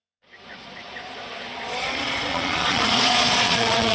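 Rally car engine, a Volkswagen Polo R WRC, approaching at speed on a gravel stage. It grows steadily louder and its note falls slightly near the end.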